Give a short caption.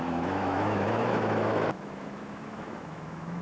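Off-road race car engine revving hard as the car accelerates away.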